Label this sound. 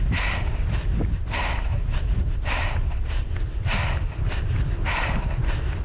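breathing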